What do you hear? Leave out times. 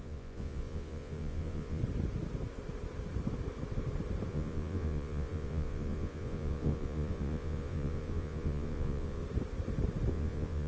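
Wind rushing and buffeting over the microphone of a camera mounted on a Honda Gold Wing 1800 motorcycle at road speed. Motorcycle running and tyre noise lie underneath.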